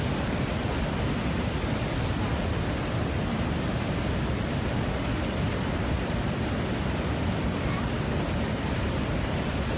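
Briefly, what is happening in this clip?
Loud, steady rush of the Niagara River pouring over the American Falls and through the rapids at its brink, an even unbroken noise.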